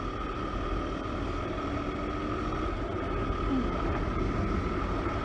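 KTM RC 200's single-cylinder engine running on the move as the bike gains speed, with wind rushing over the microphone and a steady high whine.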